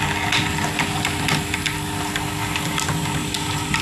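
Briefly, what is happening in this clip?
HO-scale model steam locomotive rolling along the layout's track, its wheels clicking irregularly over rail joints and turnouts.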